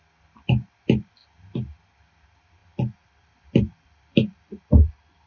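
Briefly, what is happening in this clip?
Apple Pencil tip tapping on the iPad's glass screen: about ten short, hard clicks at uneven intervals.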